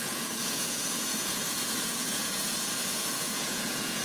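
Medical helicopter running on the ground with its rotor turning: a steady turbine whine over a constant rushing rotor noise.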